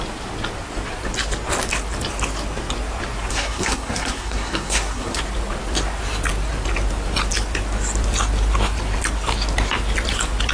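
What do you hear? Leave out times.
Close-miked eating sounds of two people chewing and slurping saucy fried noodles and satay, with many small wet mouth clicks.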